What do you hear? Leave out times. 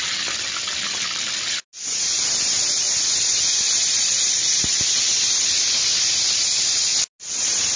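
Raw chicken pieces sizzling in hot oil in a karahi.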